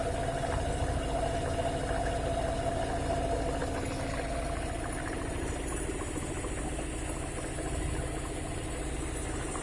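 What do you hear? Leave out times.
Engine-driven corn grinding mill, belt-driven by a small stationary engine, running steadily while it grinds corn into chicken feed.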